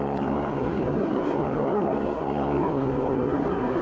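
Bored-up Yamaha NMAX scooter's single-cylinder engine running at a steady cruising speed, a steady drone with no rise or fall in pitch.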